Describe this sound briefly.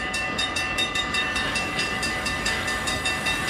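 Dutch level-crossing bells ringing in rapid, even strokes while the barriers are down.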